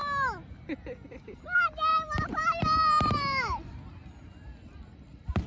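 Aerial fireworks bursting: several sharp bangs, a cluster about two to three seconds in and two more near the end. Over them, a high voice calls out in two long drawn-out 'ooooh's that fall in pitch at the end.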